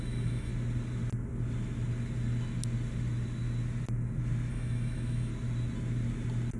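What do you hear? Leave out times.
A steady low mechanical hum, with three short sharp clicks spread across it.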